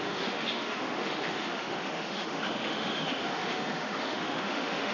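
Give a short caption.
Steady outdoor background hiss with faint, scattered chirps of small birds.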